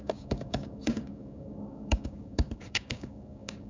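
Typing on a computer keyboard: about a dozen irregular keystrokes as a search is entered, one key struck much harder than the rest about a second in.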